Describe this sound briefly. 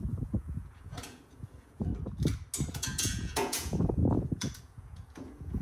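Irregular metallic clicks, clacks and knocks of an AR-15 rifle being worked by hand to clear a jam.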